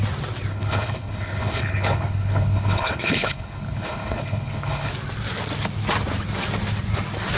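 Footsteps and scuffing on dry grass and dirt, with one louder scuffing thump about three seconds in, over a steady low hum.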